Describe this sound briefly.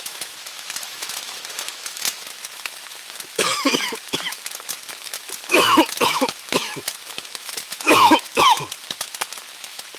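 Steady rain with a small campfire crackling.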